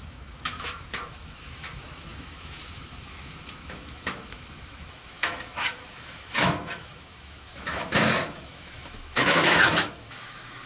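Wood fire burning in a sheet-metal stove with a low rumble and faint crackle. Loud metal clanks and scrapes follow as a metal poker is worked in the firebox. A longer scrape comes near the end as the stove's metal door is swung shut, after which the fire's rumble is muffled.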